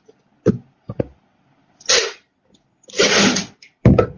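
A small cardboard box being handled and packed on a desk: a few light knocks, a short swish, then a longer louder swish, and a sharp thump just after four seconds as the box is set down.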